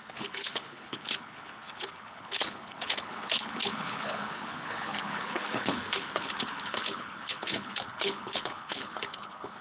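Irregular clicks and knocks of the Stihl MS 170 chainsaw's hard plastic housing and handle being gripped, shifted and knocked against a table.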